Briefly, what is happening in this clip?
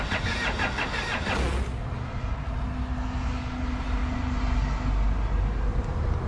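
1989 Renault Espace's 2.1 turbodiesel engine being started with difficulty and running.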